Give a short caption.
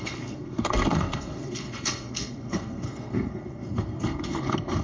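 Light taps and clicks of things being handled on a desk.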